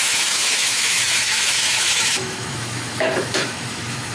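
Hot oil sizzling loudly as tomato paste and ground spices go into the frying onions in an aluminium pot, dropping off sharply after about two and a half seconds to a quieter sizzle. A couple of short clinks of the spoon follow about a second later.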